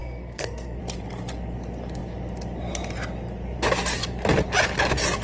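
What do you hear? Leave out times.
Eggs being cracked against the rim of a glass mixing bowl.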